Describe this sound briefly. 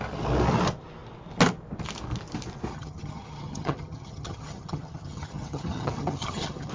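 Cardboard trading-card boxes and their packaging handled on a table: scattered rustles, clicks and light knocks.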